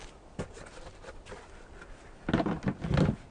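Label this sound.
water pump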